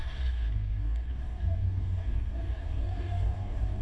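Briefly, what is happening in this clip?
Polaris Slingshot three-wheeled roadster driving along a winding road, its engine note rising and falling with the throttle over a heavy low rumble of wind and road noise.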